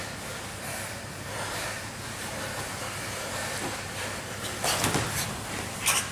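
Steady hiss of room noise, with two brief scuffles about four and a half and five and a half seconds in as the grapplers shift their bodies and gi on the mat.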